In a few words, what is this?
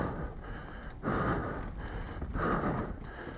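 breathing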